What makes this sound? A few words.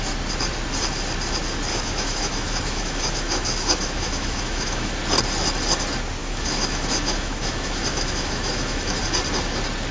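pen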